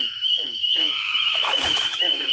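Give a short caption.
Frogs calling in a pond chorus.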